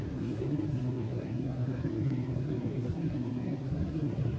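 A steady low rumbling hum, unchanging throughout.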